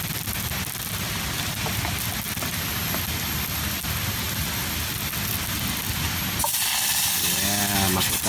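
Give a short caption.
Chicken stir-frying in a pan with a steady sizzle.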